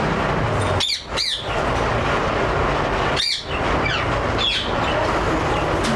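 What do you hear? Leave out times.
Caged parrots calling.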